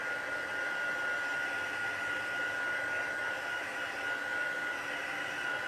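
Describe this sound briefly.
Craft heat tool blowing hot air steadily to dry wet dye ink on paper: a steady rushing fan noise with a thin, high whine running through it.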